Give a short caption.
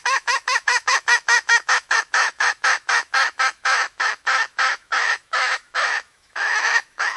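Red junglefowl hen cackling.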